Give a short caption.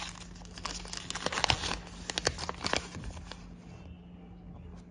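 Plastic wrapping of a Kinder Joy toy being torn open and crinkled by hand, in several spells of rustling, with a few sharp clicks as small plastic toy parts are handled.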